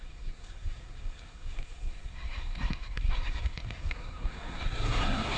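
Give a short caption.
Wind buffeting the microphone of a camera riding along on a bicycle.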